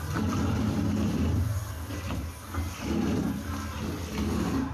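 Water sloshing and splashing in a filled sink as a tilapia is washed by hand, in several uneven surges.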